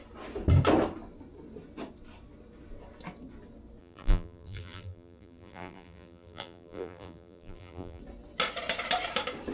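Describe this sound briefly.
Metal cooking utensils and pans clinking and knocking in scattered, irregular strikes.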